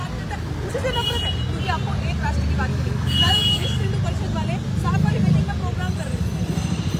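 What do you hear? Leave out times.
People talking in an outdoor crowd, with a woman's voice to the fore, over a steady low rumble of traffic.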